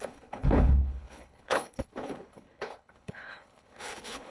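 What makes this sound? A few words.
door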